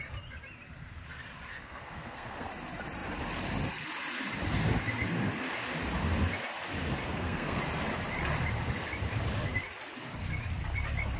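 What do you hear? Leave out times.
Safari vehicle driving along a rough dirt forest track: the engine runs with its note shifting as it speeds up and slows, over tyre and body noise, with frequent short high squeaks or chirps.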